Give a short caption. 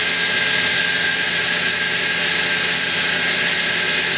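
Large sawmill band saw running loud and steady, its blade cutting through slabs of a log as they are fed through.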